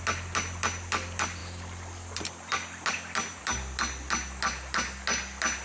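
A rapid series of sharp strikes from a hand tool, about three to four a second, each with a short high ring. There is a brief pause about two seconds in before the strikes resume.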